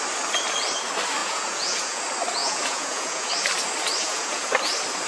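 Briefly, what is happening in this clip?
Forest ambience.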